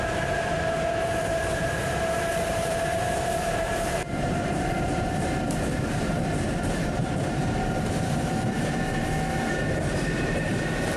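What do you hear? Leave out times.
EP2D electric multiple unit moving along the station platform, with wheel-and-rail noise and high squealing tones.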